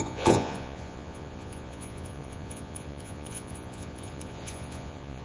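Two sharp metallic clinks about half a second in, the second the louder, then faint light ticks: an open-end wrench knocking against a floor scrubber's control panel and the nut of its metal push-button switch as the switch is loosened.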